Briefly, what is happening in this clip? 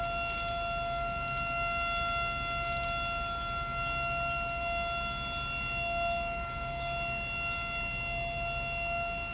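Quarry blast warning siren sounding one steady, unchanging tone ahead of a detonation.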